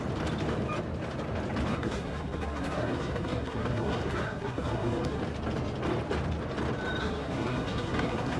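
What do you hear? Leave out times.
Small passenger train carriage running along the rails: a steady rumble and clatter of wheels on track, with a few brief faint squeaks.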